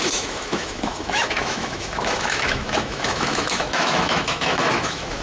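A woman's uneven, breathy sobs, with a few rustles and bumps as she handles things at a metal locker; the loudest breath comes about four seconds in.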